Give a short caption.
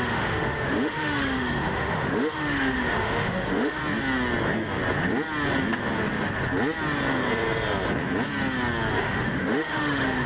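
Off-road motorcycle engine revving hard over and over.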